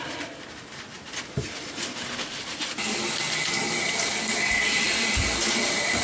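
Bathroom sink tap running, with water draining steadily down through the freshly reassembled plastic P-trap, starting about halfway through. It is a test for drips at the newly tightened P-trap joints.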